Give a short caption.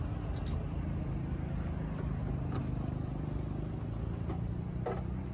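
Scattered clanks and knocks from the metal and wooden fittings of a mini-truck coffee stall being opened up, including a hinged metal step lowered on its chains.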